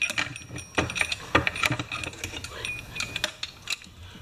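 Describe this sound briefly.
Steel saw chain of a Pioneer Partner 500 chainsaw clinking and rattling in irregular clicks as it is handled and looped around the clutch drum sprocket.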